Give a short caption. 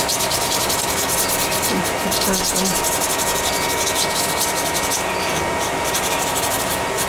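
Paintbrush bristles stroking paint across paper, a quick run of short scratchy brushing strokes.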